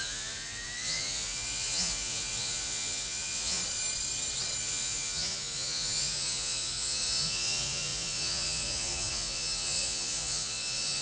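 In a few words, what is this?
RC helicopter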